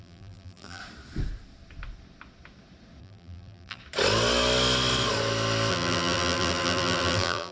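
Portable electric tire inflator starting about halfway through, its motor spinning up and then running steadily for about three seconds before it stops, pumping air into a fluid-ballasted tractor tire. Before it starts, a few light clicks and knocks as the hose and cord are handled.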